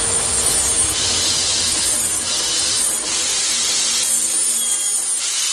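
Rasping strokes of a hand tool working a square steel tube clamped in a vise, uneven, some about a second long and some short, over a steady hiss.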